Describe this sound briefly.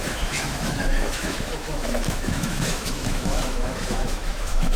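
No-gi grappling on foam mats: bodies, knees and hands thudding and slapping on the mat in many short, irregular knocks, with indistinct voices in the background.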